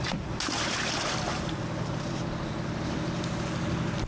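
A 4x4's engine running steadily in the background under wind and handling noise on the camcorder microphone, with a couple of knocks and a short rush of rustling or splashing about half a second in.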